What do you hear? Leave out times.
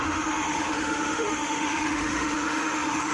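Massey Ferguson 245 DI tractor's three-cylinder diesel engine running steadily under load, pulling a heavily loaded trolley.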